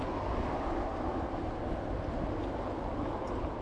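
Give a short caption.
Steady rushing rumble of a bicycle being ridden along a paved path.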